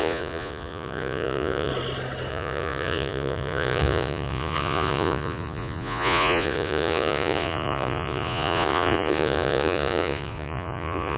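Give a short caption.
Battery-powered BOIFUN four-wheel-drive RC truck driving over dirt.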